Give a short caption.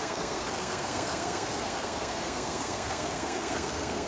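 Steady loud rush of falling and fast-flowing water: a small cascade splashing into a basin and a swift river.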